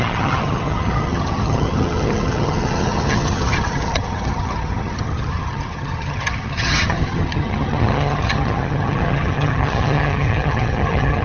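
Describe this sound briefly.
Road and wind noise of a ride on wet roads, with wind buffeting the microphone.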